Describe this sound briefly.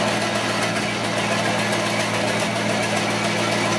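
Avant 635 compact loader's diesel engine running steadily under load, powering the hydraulic Slanetrac finger-bar hedge trimmer as it cuts through hedge branches.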